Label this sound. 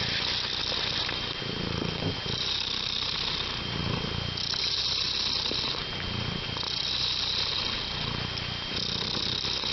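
cat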